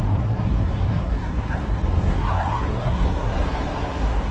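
Steady outdoor background noise: a low rumble with an even hiss above it, no clear tones.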